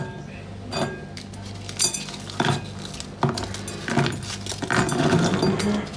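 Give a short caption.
Dry cookies being broken and crumbled by hand in a glass bowl.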